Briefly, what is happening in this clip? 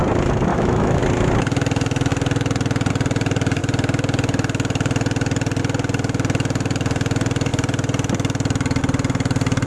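Small fishing boat's engine running steadily at an even pitch.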